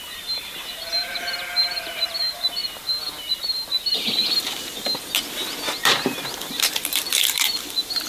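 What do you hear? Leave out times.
Small birds chirping in a steady repeating pattern.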